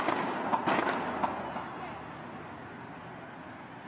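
About five gunshots in quick succession within the first second and a half, sharp cracks with a short echo, followed by a steady din of street noise and voices.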